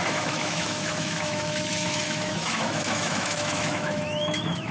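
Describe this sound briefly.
JCB 3DX backhoe loader's diesel engine running under load while the backhoe digs mud, with a hydraulic whine that comes and goes. Several sharp knocks and crunches of the bucket biting into and dumping the earth break through the engine noise.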